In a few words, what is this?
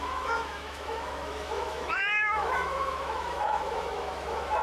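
cat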